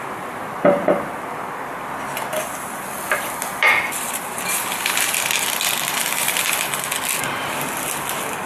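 A silicone spatula knocks a few times against a frying pan. Then salted egg yolk sauce sizzles and crackles louder as fresh chillies and curry leaves drop into the hot pan and are stirred in, and the crackle eases off near the end.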